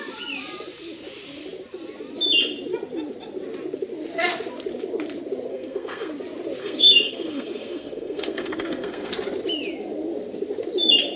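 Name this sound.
pigeon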